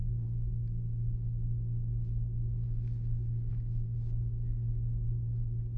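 Steady low electrical hum, a mains buzz with its evenly spaced overtones, with a few faint small ticks; no speech.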